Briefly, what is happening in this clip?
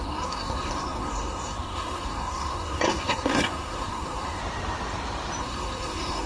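Garden spade being driven into soil and worked, giving sharp scraping chops at irregular intervals.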